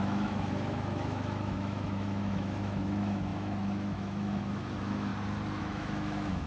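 Gas walk-behind lawn mower running steadily as it is pushed across grass, its sound falling away near the end.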